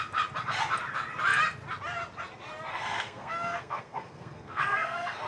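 Chickens clucking, many short calls following one another in quick succession.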